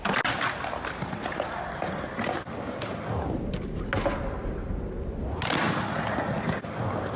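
Skateboard wheels rolling on concrete, with hard clacks of the board striking the concrete: a cluster of impacts about half a second in, a sharp one around four seconds, the loudest near six seconds and a lighter one near the end.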